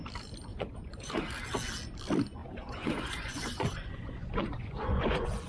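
Choppy water slapping irregularly against the hull of a small open boat, a splash every half second to second over a low steady rumble.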